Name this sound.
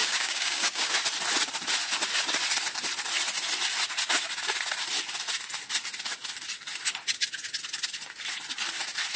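scraping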